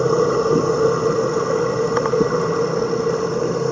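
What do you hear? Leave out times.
Underwater ambience: a steady hum of a distant boat engine carried through the water, slowly fading.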